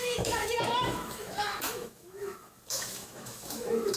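A voice talking in the first second and a half, then quieter, with a few sharp knocks scattered through.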